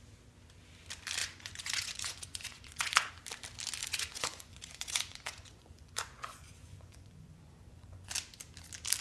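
Crinkling and tearing of a small plastic toy blind-bag wrapper being pulled open by hand, in a run of crackles from about half a second in and again near the end.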